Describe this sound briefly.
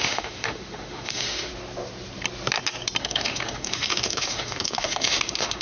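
A dog pushing at a plastic pet-door flap with a pine cone jammed in the opening: repeated clacks and rattles of the flap in its frame and scraping of the cone.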